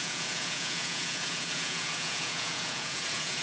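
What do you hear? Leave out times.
1979 Plymouth Volare's engine running loud inside a closed garage, held on the brakes and revved into a burnout.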